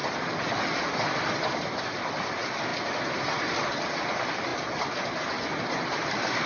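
Heavy hail and rain pelting the ground in a dense, steady hiss.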